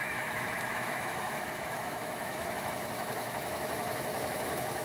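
Milling machine spindle driving a twist drill through weld metal in a steel sprocket bore, with a slow feed and no coolant. A steady cutting hiss and whine rides over the machine's hum, brightest at first, then cuts off suddenly near the end as the drill stops cutting.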